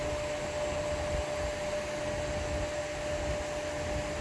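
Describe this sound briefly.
Prusa XL 3D printer's Z-axis stepper motors driving the print bed down during the self-test: a steady whine over a fan-like hiss.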